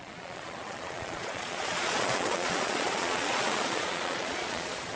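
Ocean surf washing onto a beach: a hiss of water that swells over about two seconds, then slowly ebbs.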